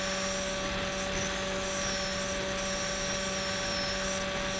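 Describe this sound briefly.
FPV model airplane's motor and propeller running steadily, heard close up from the camera on board, over a rush of wind. A high whine above it wavers up and down in pitch.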